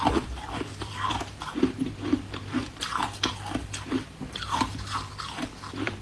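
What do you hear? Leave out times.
Close-up biting, crunching and chewing of a moulded block of hard ice.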